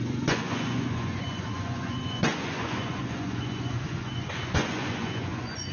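Fireworks going off overhead: three sharp bangs about two seconds apart, over the steady din of a busy street.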